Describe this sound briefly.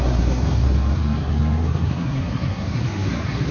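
Road traffic: a coach's diesel engine rumbles low as it pulls away.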